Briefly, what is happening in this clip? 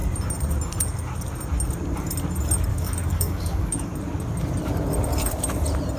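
Dog whimpering faintly over a steady low rumble, with scattered light clicks.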